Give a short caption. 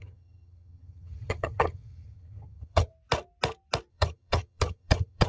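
Hammer driving nails through steel butt hinges into wooden planks.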